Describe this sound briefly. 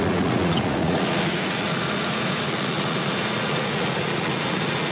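Perkins diesel engine of a large FG Wilson generator set running steadily inside its enclosure.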